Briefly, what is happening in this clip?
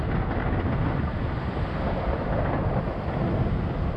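Plow truck running: a steady low engine hum.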